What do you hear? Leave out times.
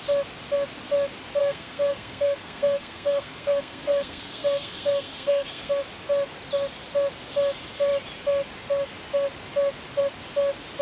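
Yellow-bellied toad calling.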